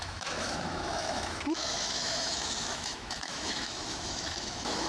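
Skateboard wheels rolling on asphalt, a steady rumble with a few short clicks.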